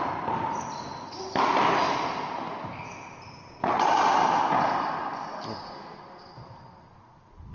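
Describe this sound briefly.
Racquetball rally in an enclosed court.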